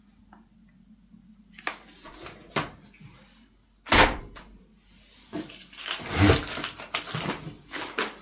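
Shrink-wrapped multipacks of canned cat food being lifted from a cardboard box and set down on a stack: a series of dull thuds and knocks, the loudest about four and six and a half seconds in.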